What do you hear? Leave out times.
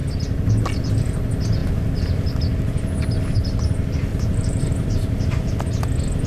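Insects chirping in short, high trills and ticks that come and go, over a low rumble that swells a few times.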